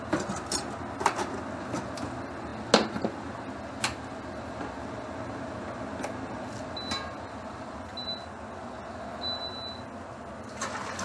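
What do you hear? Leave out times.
Metal tongs knocking against a pot of blanching spinach, several sharp clinks over a steady hum. Three short beeps from the induction hob's controls follow.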